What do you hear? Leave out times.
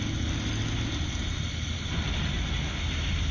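Motorcycle engine running steadily at low speed, with wind and road noise.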